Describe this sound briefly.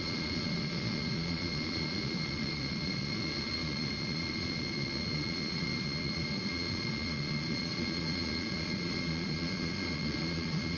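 Tupolev Tu-154M's rear-mounted Soloviev D-30KU turbofans heard inside the cabin in climb: a steady jet rumble with a high, steady whine.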